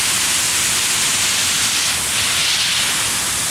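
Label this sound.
stream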